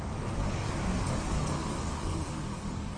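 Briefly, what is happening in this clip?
Road traffic: a car driving past on the street.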